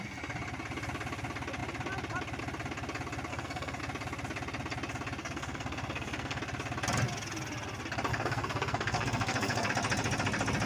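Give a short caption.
Powertrac Euro tractor's diesel engine running steadily while it tows a paddy thresher, with a couple of sharp knocks.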